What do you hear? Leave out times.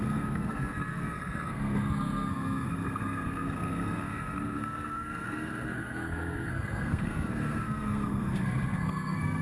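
Race truck engine heard from inside the cab under racing load.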